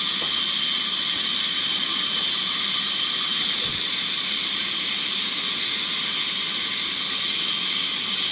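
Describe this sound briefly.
Large sawmill band saw running steadily and cutting lengthwise through a log on the carriage: a continuous, high-pitched rasping noise, with a few light knocks.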